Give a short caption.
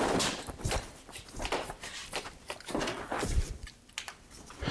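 Recumbent trike drivetrain worked by hand on a repair stand: the chain running and rattling over the sprockets, with irregular clicks as it is shifted into the largest chainring and largest rear cog. In that combination the chain is pulled close to its limit, with the rear derailleur nearly maxed out.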